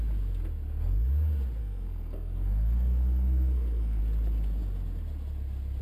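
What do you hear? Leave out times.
Off-road vehicle's engine and drivetrain running as it crawls over rough ground, heard from under the chassis as a heavy low rumble.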